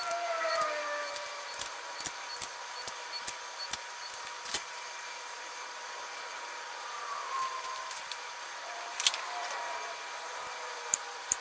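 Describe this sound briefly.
Hand ratchet wrench clicking in short, uneven strokes as bolts are run down on an LS V8 engine block.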